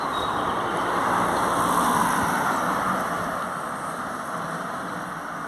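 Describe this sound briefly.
A car passing by on the road.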